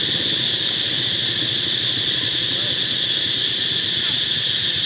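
Steady high-pitched drone of an insect chorus that runs on without a break, with a faint low jumble beneath it.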